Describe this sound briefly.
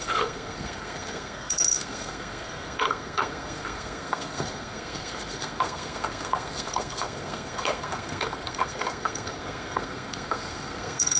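Small screwdriver clicking and scraping on the tiny cover screws of a Fujitsu 2.5-inch SATA hard drive as they are undone, in scattered light clicks.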